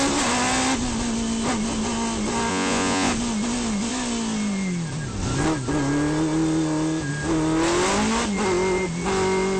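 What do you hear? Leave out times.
Engine of an open-cockpit sport prototype race car heard from on board, running loud at full throttle, its pitch climbing through the gears and dropping away several times as the car slows for bends.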